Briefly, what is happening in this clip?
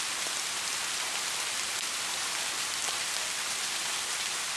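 Soft rain ambience recording.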